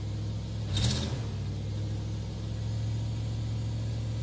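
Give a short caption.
Dump truck engine running steadily while the tipped bed unloads a load of red oak firewood.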